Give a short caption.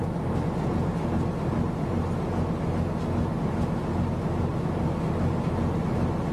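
Steady low engine drone of a ship under way.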